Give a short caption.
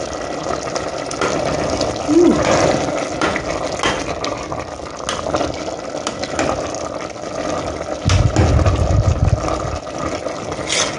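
Metal ladle stirring curried chickpeas in an aluminium pot, with scattered clicks and knocks of the ladle against the pot over a steady simmering hiss.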